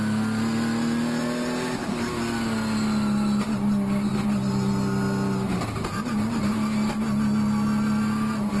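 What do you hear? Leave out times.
Hyundai Genesis Coupe hill-climb race car engine at high revs, heard from inside the cockpit.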